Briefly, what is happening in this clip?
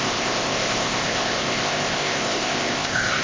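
VMC220L CNC vertical machining center cutting a bore in a cast housing under flood coolant: a steady rush of coolant splashing over the spindle and workpiece, with a faint, even machine hum beneath it.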